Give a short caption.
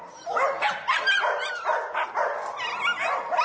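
Several dogs barking and yapping at once in shelter kennel pens.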